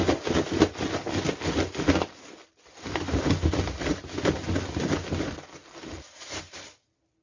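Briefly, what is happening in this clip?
Thin plastic bag rustling and crinkling as raw potato sticks are shaken and tossed inside it to coat them. It comes in several long bouts.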